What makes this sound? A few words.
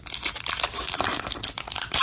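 card pack wrapper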